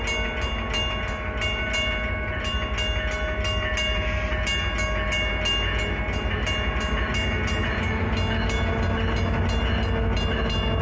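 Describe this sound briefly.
Railroad crossing bell ringing steadily as the warning signals flash and the gates lower.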